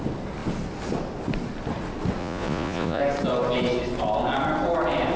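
Hoofbeats of a horse moving over the soft dirt footing of an indoor riding arena, heard as scattered dull knocks. From about halfway, voices talk over them.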